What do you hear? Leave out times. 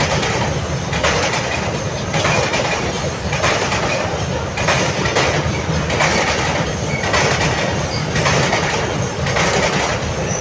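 Container freight train rolling past: a continuous rumble of the loaded flat wagons, with a regular clickety-clack of the wheels passing over rail joints.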